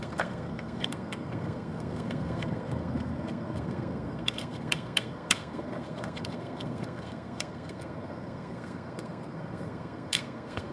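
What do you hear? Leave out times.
Irregular sharp clicks and taps of a small screwdriver and fingers against a laptop's plastic bottom case as wires and small parts are worked loose.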